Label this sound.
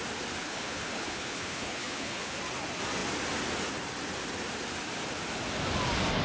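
waterfall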